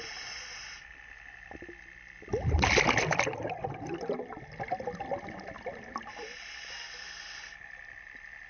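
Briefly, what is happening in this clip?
Underwater sound heard through a submerged camera by a boat hull: muffled water sloshing and gurgling.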